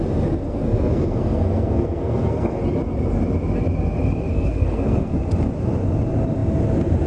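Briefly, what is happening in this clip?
Electric metro train heard from inside a moving carriage: steady running rumble and rail noise.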